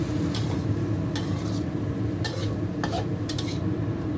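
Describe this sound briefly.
Vegetables sizzling in a wok while a spatula stirs and tosses them, scraping and knocking against the pan, over a steady low hum.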